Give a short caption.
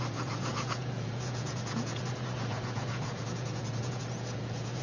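Pencil shading on drawing paper.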